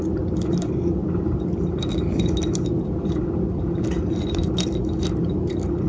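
Cat crunching dried sardines, with the dry little fish clicking and rattling against a glass jar as it pulls them out with its mouth and paw: irregular crisp clicks and crunches over a steady low hum.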